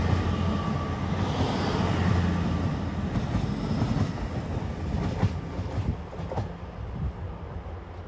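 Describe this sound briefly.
GWR Hitachi Intercity Express Train carriages rolling past close by: a steady rumble of wheels on rail.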